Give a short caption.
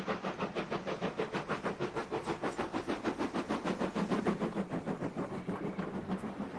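Steam locomotive working a train of coaches, its exhaust beating in a fast, steady rhythm as it approaches and passes.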